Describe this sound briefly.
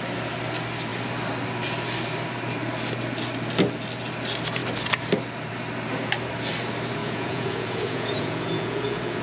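Steady low machinery hum.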